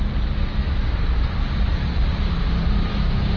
復興里, Magong City - Night in the park
Night in the park